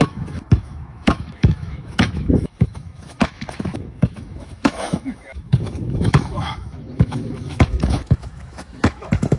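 Football being struck and caught: a rapid series of sharp thuds from boots kicking the ball and goalkeeper gloves stopping it, roughly two a second at uneven spacing.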